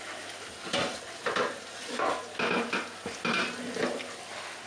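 Metal roasting tray clanking and scraping against the oven's wire rack as it is slid along it: about seven sharp metallic knocks in the middle seconds.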